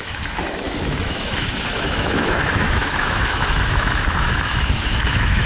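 Wind buffeting the microphone of a handlebar-mounted action camera on a mountain bike, over the steady noise of knobbly tyres rolling on a gravel forest road. It grows a little louder near the end.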